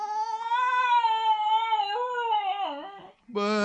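Cocker spaniel howling along to its owner's humming, in one long high howl that rises a little, holds, then wavers and drops before stopping about three seconds in. Low human humming starts again just before the end.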